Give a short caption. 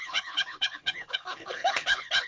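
A person laughing in a rapid run of high-pitched giggles.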